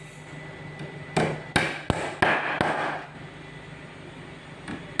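Hammer blows on the wooden battens of a slatted shipping crate: a quick run of about five sharp strikes a little over a second in, then two more near the end.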